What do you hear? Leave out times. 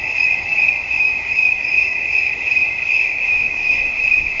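Cricket singing: a steady, high-pitched, rapidly pulsing chirp that never pauses.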